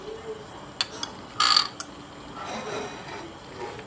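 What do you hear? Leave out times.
Table knife spreading jam over crisp fried toast: a low rasping scrape, with a few sharp clicks and knocks of the knife.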